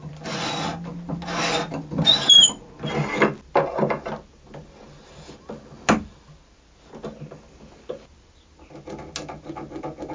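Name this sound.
file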